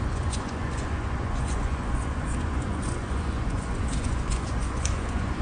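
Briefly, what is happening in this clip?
Light, scattered small clicks and rustles as hands handle a cat and fasten its leather collar with a small metal buckle, over a steady low hum.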